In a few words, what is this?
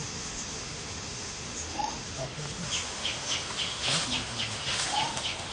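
insects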